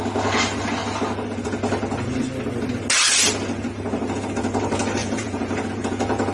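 Continuous band sealer running with a steady motor hum and belt whir as a stand-up pouch is fed through. About two and a half seconds in, a short loud hiss of gas: the nitrogen flush into the pouch.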